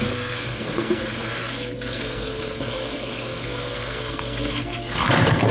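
Tap water running into a sink as raw hard clams are rinsed, with a louder burst of splashing about five seconds in.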